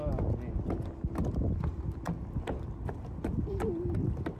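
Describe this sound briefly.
Footsteps knocking on the planks of a wooden boardwalk, with wind rumbling on the microphone.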